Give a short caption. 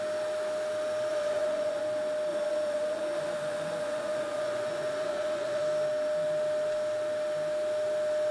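Vacuum cleaner running steadily with a constant whine, its nozzle being passed over a Labrador's coat.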